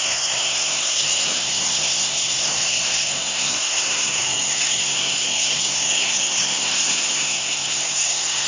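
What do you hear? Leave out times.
Pressure washer running, its jet hissing steadily as it sprays the aluminium fins of an air-conditioner evaporator coil.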